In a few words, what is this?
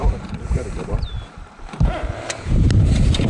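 wind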